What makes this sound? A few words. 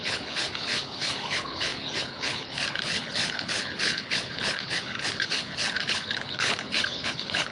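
spray can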